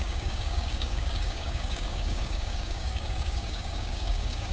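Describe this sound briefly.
Chicken curry frying in a kadai over a wood fire, a steady sizzling hiss as chopped tomatoes are tipped in and stirred.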